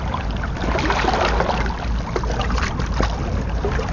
rijeka, preluka, sea, waves, rocks
Opatija, Croatia